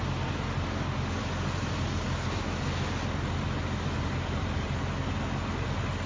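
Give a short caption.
Fire engine idling steadily: an even low engine hum under a constant hiss.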